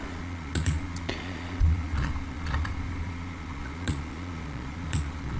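Computer mouse clicking: a few separate, sharp single clicks spread over several seconds, with a soft low thump about two seconds in, over a faint steady electrical hum.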